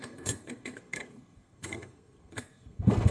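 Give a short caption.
Pliers working a nut down a threaded lamp rod against a brass vase cap, a run of irregular metal clicks and ticks as the nut is tightened.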